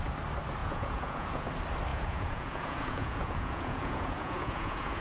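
Steady wind buffeting the microphone: a low rumble under an even rushing noise.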